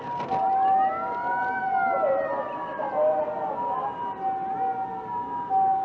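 Emergency-vehicle siren wailing: one slow rise and fall in pitch, with the next rise starting about four and a half seconds in.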